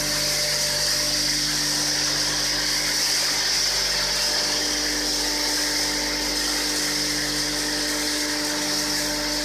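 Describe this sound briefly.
JLMF-V800 wood sawdust machine running together with its blower fan: a loud, steady machine drone with several constant hums over an even rushing noise.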